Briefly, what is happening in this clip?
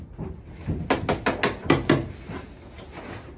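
A quick run of about half a dozen knocks and taps.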